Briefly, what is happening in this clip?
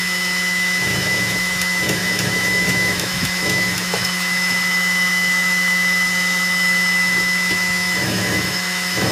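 Steady hum with a thin high whine, with faint uneven scraping or rubbing sounds over it.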